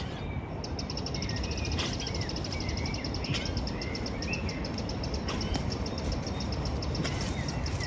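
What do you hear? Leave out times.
Wild birds singing outdoors.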